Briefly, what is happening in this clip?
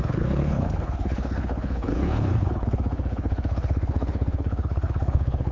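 Dirt bike engine running under load on a trail ride, its pitch rising and falling as the throttle is worked on and off.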